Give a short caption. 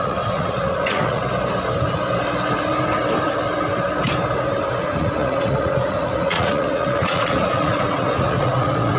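Caterpillar crawler excavator's diesel engine and hydraulics running while it digs.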